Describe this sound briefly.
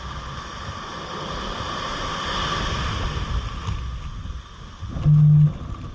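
Wind rumbling on the microphone over a steady high whine.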